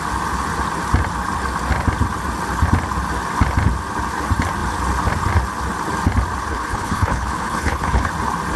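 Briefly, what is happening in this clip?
Hoover WDYN 11746 PG8 washer-dryer drum turning a foamy load of rugs and shoes during a rinse: water sloshing over a steady motor hum, with a few light knocks.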